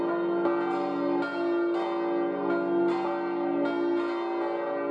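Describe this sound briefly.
Full peal of five swinging church bells tuned to d', f', g', b♭' and c'', four cast by Rüetschi of Aarau in 1956 and one by Jakob Rüetschi in 1834. The bells ring together, their strikes overlapping without pause, calling to the service.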